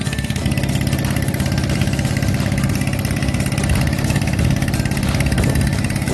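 Small engine of a lotus-field tilling machine running steadily with a fast, even chug while it churns up the flooded field. It gets louder about half a second in.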